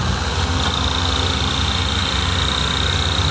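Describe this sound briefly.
Ford 3610 tractor's diesel engine running hard under load, pulling a heavily loaded trolley stuck in mud.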